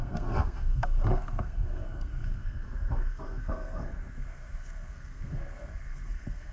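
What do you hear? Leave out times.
Water sounds picked up by a camera underwater on a night spearfishing dive: a steady low rumble with scattered clicks and knocks.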